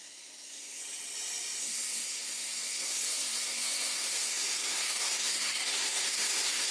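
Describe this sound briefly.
Compressed carbon dioxide hissing out of a gas cylinder through its valve into a dry-ice maker, the expanding gas freezing into CO2 snow.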